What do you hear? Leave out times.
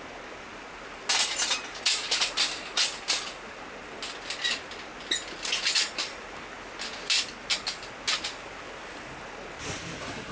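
Metal clinks and clanks of a folding steel fire stand being put together: a thin curved steel plate and wire legs knocking against each other in scattered clusters of sharp taps.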